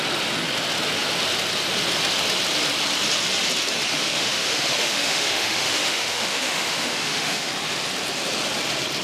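H0-scale model train, a DB class 86 steam tank locomotive with freight wagons, rolling past close by on the track: a steady rushing noise that swells in the middle and eases slightly near the end.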